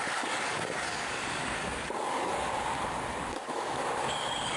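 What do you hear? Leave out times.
Tennis rally.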